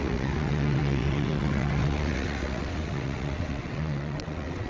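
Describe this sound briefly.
City street traffic noise.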